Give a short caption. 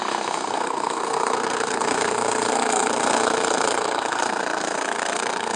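Valach 120i-4T 120 cc inline-twin four-stroke petrol engine with straight pipes, turning a three-blade propeller on a large radio-controlled scale Hawker Typhoon in flight.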